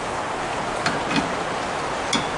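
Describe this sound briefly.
Irregular metal clicks and clinks of hand tools and small parts being handled at a moped engine on a workbench.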